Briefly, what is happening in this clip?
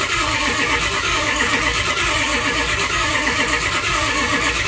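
Starter cranking a 2005 Ford 6.0L Power Stroke V8 diesel, a steady rhythmic churn that never catches. No injection control pressure builds (0 ICP), which the owner puts down to the high-pressure oil system still filling after the truck sat without oil pressure.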